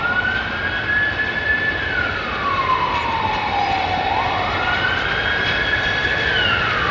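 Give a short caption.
Emergency vehicle siren wailing.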